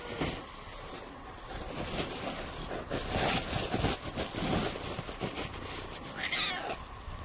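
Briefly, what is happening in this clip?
Siamese cat purring while being rubbed dry with a towel, the low purr pulsing under the rustle of the towel. A few louder rustles and knocks break in.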